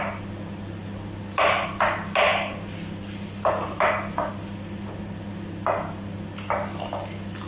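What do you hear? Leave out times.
Wooden spoon stirring rice in water in an enamel pot, knocking and scraping against the pot in scattered strokes.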